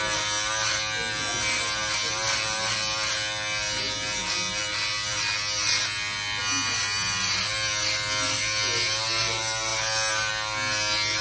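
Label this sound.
electric shaver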